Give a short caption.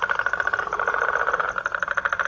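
A chorus of toads calling.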